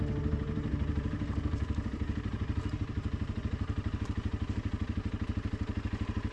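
Honda CRF300 Rally's single-cylinder engine running steadily under way on a dirt track, heard from on the bike as a rapid, even beat of firing pulses.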